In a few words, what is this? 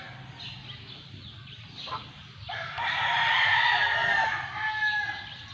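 rooster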